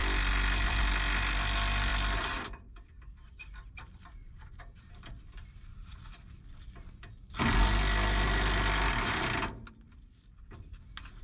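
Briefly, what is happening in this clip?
Small cordless impact driver hammering in several bursts on rusted 9/16 muffler-brace bolts without breaking them loose.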